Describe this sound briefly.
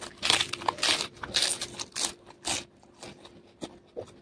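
Close-miked chewing of raw cabbage leaf dipped in chilli sauce.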